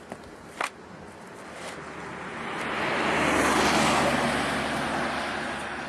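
A car passes on the road: engine and tyre noise swell to a peak about three and a half seconds in, then fade. A single sharp knock comes about half a second in.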